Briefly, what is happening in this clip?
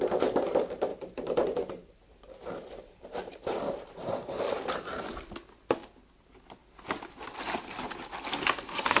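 Plastic blister packaging of a toy figure set crackling and crinkling as hands handle it, in two longer bursts with quieter stretches and a sharp click between them.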